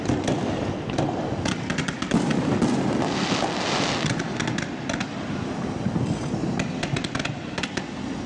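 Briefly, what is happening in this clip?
Aerial fireworks bursting in a rapid, irregular series of sharp bangs and crackles, over a continuous low rumble.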